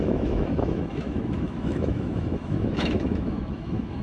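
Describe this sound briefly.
Excavator diesel engine running steadily.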